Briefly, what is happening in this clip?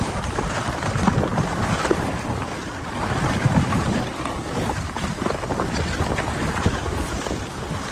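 Dog sled gliding over packed snow: a continuous rushing scrape of the runners, with small irregular knocks and rattles from the sled. Wind buffets the microphone throughout.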